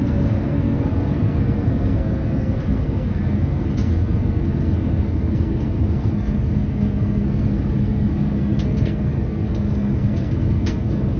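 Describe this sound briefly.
Cabin noise of an Airbus A350-1000 taxiing: a steady low rumble from its Rolls-Royce Trent XWB engines at low thrust and the rolling airframe.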